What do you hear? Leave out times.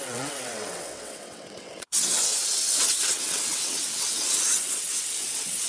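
Stihl chainsaw on a chainsaw mill running at high revs, ripping a slab through a Douglas fir burl.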